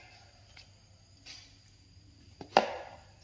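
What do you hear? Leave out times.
Metal spoon knocking and scraping in a plastic bowl of dry flour.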